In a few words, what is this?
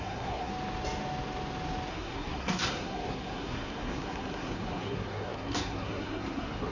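knock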